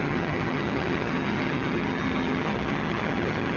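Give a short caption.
Racing engine sound played loudly over speakers with onboard lap footage, the revs rising and dropping in steps with each gear change.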